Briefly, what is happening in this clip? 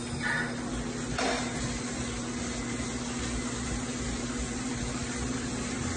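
Steady whir and hum of an indoor bike trainer being pedalled.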